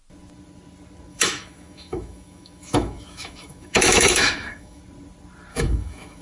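Plastic cat flap clacking in sharp, irregular knocks as cats paw at it from both sides, with a longer rattle about three and a half seconds in.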